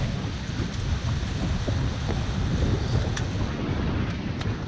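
Wind buffeting the microphone of a camera on a small beach catamaran sailing fast, a steady low rumble with the hiss of water rushing past the hulls. A few light ticks come in from about three seconds in.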